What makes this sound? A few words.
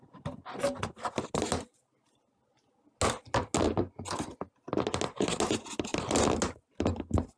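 PVC pipe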